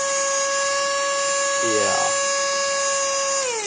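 Small cordless handheld vacuum cleaner's motor running at full speed with a steady, dental-drill-like high whine, its narrow crevice nozzle and brush fitted. Near the end it is switched off and the whine falls away in pitch.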